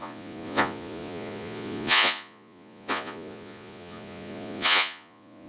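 Pneumatic air stapler shooting staples through aluminium trailer siding into the wooden framing. There are two loud sharp shots about three seconds apart, each with a quick second crack, and a fainter click about half a second in.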